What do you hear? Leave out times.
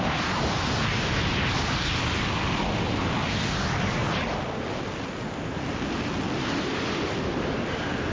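Freefall wind blasting over the microphone of a GoPro Hero 7 during a head-down wingsuit flight: loud, dense rushing noise that eases briefly a few times as the flyer carves.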